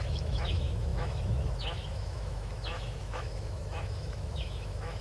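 Yellow-billed duck ducklings peeping: short, high calls that fall in pitch, repeated irregularly about once or twice a second over a steady low rumble.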